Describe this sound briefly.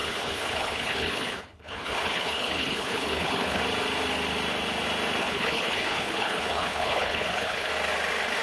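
Cordless drill driving a reciprocating-saw attachment.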